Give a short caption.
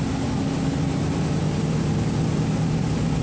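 Cabin noise inside a 2012 Gillig Low Floor transit bus under way: a steady engine drone over road and tyre noise. The engine note climbs and swells a few times as the bus picks up speed.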